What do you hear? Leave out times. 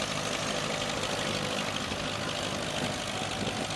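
The freshly rebuilt four-cylinder gas engine of a McCormick WBK tractor running at a steady idle.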